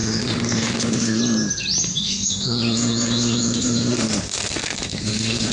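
Domestic cat growling low and steadily over a zebra dove held in its mouth, in two long stretches with a short pause for breath in between. Birds chirp in a rapid high series in the middle, and dry leaves crackle.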